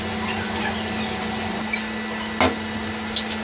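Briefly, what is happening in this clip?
A steady low hum with occasional light taps and clicks from fondant pieces and a cutting tool being handled on a countertop.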